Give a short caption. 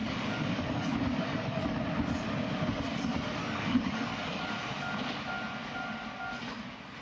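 Nankai Kōya Line electric commuter trains, an 8200 series and a 6000/6200 series set, passing each other over a level crossing with a steady rumble and clatter of wheels on rail.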